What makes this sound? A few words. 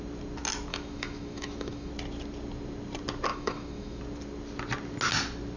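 LEGO bricks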